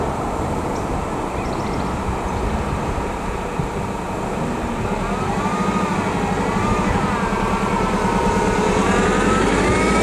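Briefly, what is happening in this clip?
Freightliner Class 66 diesel locomotive approaching with a train of hopper wagons.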